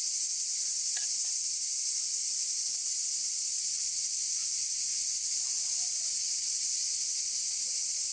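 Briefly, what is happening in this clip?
Steady, high-pitched insect chorus droning without a break.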